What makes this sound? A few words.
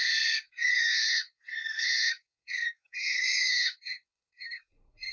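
starling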